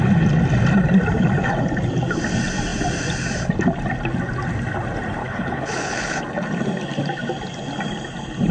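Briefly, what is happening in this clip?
A scuba diver breathing through a regulator underwater: long hissing inhalations alternate with rumbling, bubbly exhalations, several times over.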